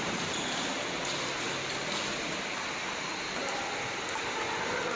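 A table tennis ball struck by a paddle with one sharp knock just after the start. It is followed by steady sports-hall background noise with a few faint scattered clicks.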